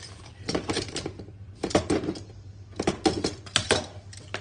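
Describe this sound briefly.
Metal kitchen tongs clicking and clinking against a plastic tub and the rubbish in it, many sharp, irregular clicks, with rustling of paper scraps now and then.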